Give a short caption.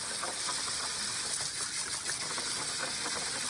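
Steady hiss of spraying water, with small splashes as a dog snaps at the spray.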